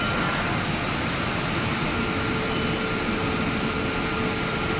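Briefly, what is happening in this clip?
Steady hum and rush of air-handling machinery, with a steady mid-pitched whine and a fainter higher tone that comes and goes, and a few light clicks.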